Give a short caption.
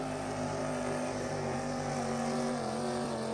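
Racing outboard engines of drag boats running flat out, a loud steady multi-tone whine.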